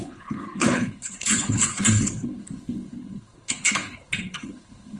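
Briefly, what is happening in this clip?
Small metal screw on an elliptical trainer's front upright being turned and tightened by hand: irregular light clicks and scrapes of metal and fingers, coming in short clusters with pauses between.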